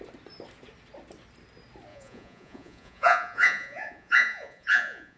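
A five-month-old puppy barking at play, four sharp barks in quick succession a little past halfway through, after a few quieter play noises.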